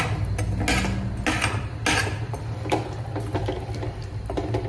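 A metal ladle clinking against a ceramic plate and a steel pot as potato cubes are scraped into the pot and stirred: a handful of sharp, separate clinks over a low steady hum.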